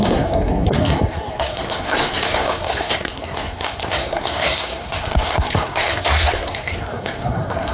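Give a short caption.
Plastic snack-pack wrappers crinkling and rustling as they are handled.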